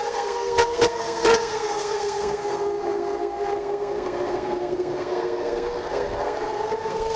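Turismo Carretera race car engines running at high revs, a steady high-pitched drone that slowly rises and falls in pitch. There are three sharp pops about half a second in.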